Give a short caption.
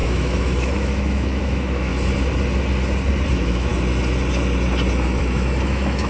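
Kobelco SK200 hydraulic excavator's diesel engine running steadily under working load as the machine digs. The engine is running cool, which the operator says keeps it working fast.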